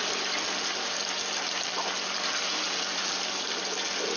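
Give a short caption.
Hot oil in a cast iron skillet sizzling and crackling as the last fried green tomato slices are lifted out with a spatula.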